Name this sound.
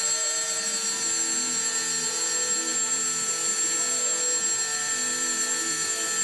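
rotary tool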